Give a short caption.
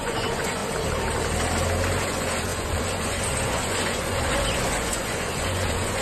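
John Deere 6330 Premium tractor's diesel engine running steadily under load, heard from inside the cab, as it pulls a Deutz-Fahr SwatMaster rotary rake through cut grass.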